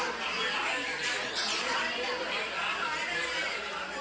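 Several people talking at once: overlapping, indistinct conversation among a group of guests in a room.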